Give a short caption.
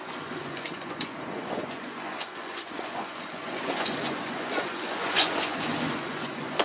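Wind and sea hiss on an open fishing boat, with scattered sharp clicks and knocks.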